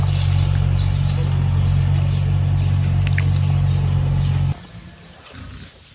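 Outdoor ambience with faint bird chirps over a steady low hum. The hum cuts off suddenly about four and a half seconds in, leaving quieter birdsong and rustle.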